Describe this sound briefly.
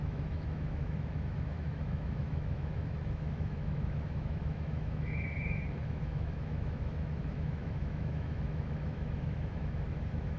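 Steady low rumble with no change in level.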